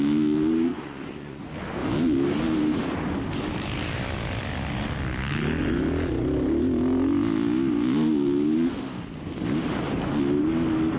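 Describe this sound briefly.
Motocross bike engine at race pace, heard up close from the rider's position, its pitch climbing and falling again and again as the throttle is worked through the gears.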